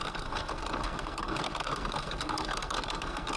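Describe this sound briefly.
Marble-sized hail and rain drumming on the car's roof and windscreen in a dense, continuous patter of impacts, over tyre and road noise.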